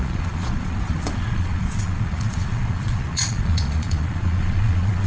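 Small plastic handling clicks and rustles as safety glasses are handled and a paper dust mask adjusted, over a steady low rumble. One sharper click comes about three and a half seconds in. No sander is running.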